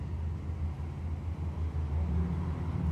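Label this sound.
car engine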